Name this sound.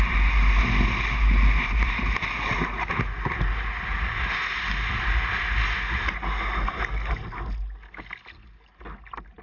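kayak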